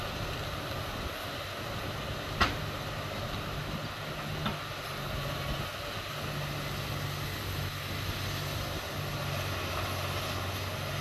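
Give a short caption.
Heavy diesel engine of an excavator running steadily, a deep even drone.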